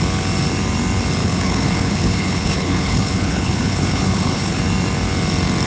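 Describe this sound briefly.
Brush cutter's small engine running steadily as it cuts grass, its pitch wavering slightly as the load changes.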